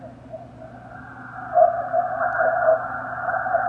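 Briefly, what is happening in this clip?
Yaesu FTdx5000MP receiver audio on the 40-metre band, heard through a narrow DSP filter of about 1.1 kHz: muffled, unintelligible single-sideband voices and band noise.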